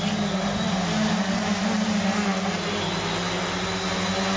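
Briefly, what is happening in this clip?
Rotors of a SONGBIRD VTOL drone lifting off and hovering: a steady buzzing hum whose pitch wavers slightly as the rotors adjust.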